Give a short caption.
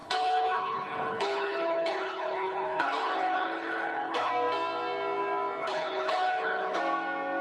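A five-bell church peal of bronze bells in B, cast by the Barigozzi foundry of Milan, rung by rope on the Ambrosian system. The bells swing full-circle and strike one after another in quick, overlapping succession, each stroke ringing on into the next.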